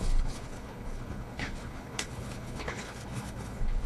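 Trading cards being handled: a few soft, separate clicks and slides of cards over a low steady hum.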